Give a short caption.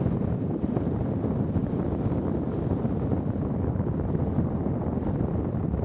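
Wind buffeting the camera microphone over a Yamaha Ténéré 700's parallel-twin engine running as the motorcycle rides along a dirt track.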